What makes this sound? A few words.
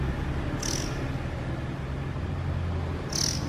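magpie-robin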